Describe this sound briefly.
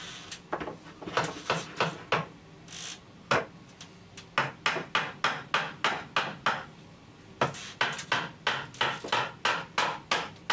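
Hammer tapping a wooden window-ledge frame into the drywall returns to seat it flush.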